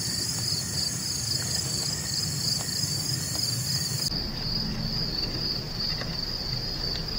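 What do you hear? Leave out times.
Insects chirping in a steady, rapidly pulsing high-pitched chorus.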